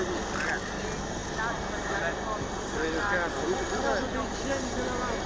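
Several people talking indistinctly over a steady low hum of engines.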